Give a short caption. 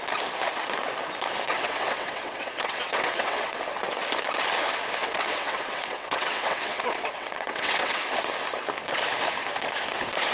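Fireworks and firecrackers going off all around: a constant run of sharp bangs, some loud and close and others faint and distant.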